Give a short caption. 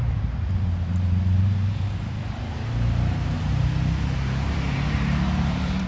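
A motor engine running, with a low hum that shifts in pitch.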